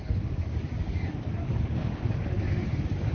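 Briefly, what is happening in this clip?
Street traffic.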